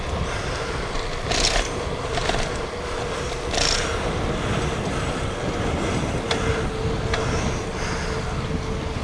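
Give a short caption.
Wind buffeting the microphone of an action camera on a bicycle at speed: a steady, loud low rumble with a faint steady hum underneath. A few short hissing bursts stand out.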